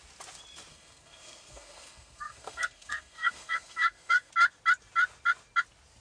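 Turkey yelping: a run of about a dozen evenly spaced yelps, roughly three a second, starting about two seconds in, growing louder, and stopping about five and a half seconds in.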